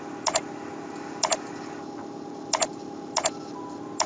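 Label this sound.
computer mouse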